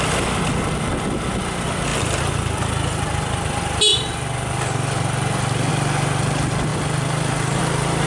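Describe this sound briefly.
Motorbike engine running steadily as the bike rides along, its low note easing off a couple of times.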